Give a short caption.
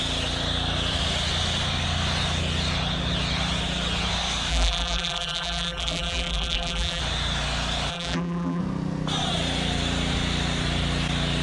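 Pressure washer running steadily, with the hiss of its foam cannon spraying thick snow foam onto a truck.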